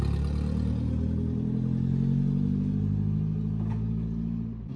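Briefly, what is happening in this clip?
Nissan 720 pickup's swapped Z24 four-cylinder engine, fed by a Weber 38 carburetor, idling steadily.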